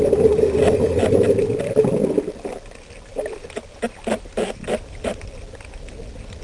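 Water noise heard underwater through a waterproof camera housing: a loud bubbling rush that stops about two and a half seconds in, followed by a run of short gurgling pops, about two a second.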